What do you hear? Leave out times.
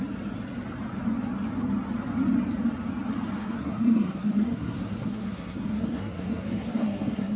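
Steady rush of a shallow stream running over stones.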